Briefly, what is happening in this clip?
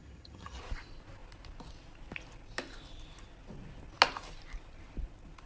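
A metal spoon stirring raw potato cubes through a thick batter in a ceramic dish.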